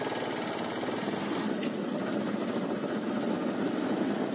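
Motorcycle engine running steadily as the bike rides on.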